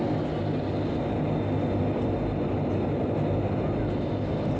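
Dash 8 Q300's Pratt & Whitney Canada PW123 turboprop engines running at taxi power, heard inside the cabin: a steady low drone with a faint high whine.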